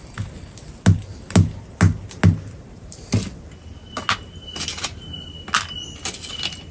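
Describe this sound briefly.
A hand-held hammer stone knocks on a hot iron bloom on a flat stone anvil, forging it.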